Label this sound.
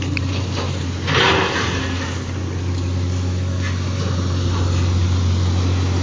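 diesel engine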